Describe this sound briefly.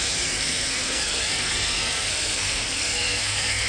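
Oxy-acetylene cutting torch hissing as its flame burns out and enlarges the hole in a motorcycle muffler's internal baffle.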